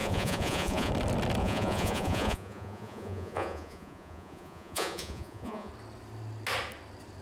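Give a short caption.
Skateboard wheels rolling fast over a hard indoor floor with the camera riding on the board.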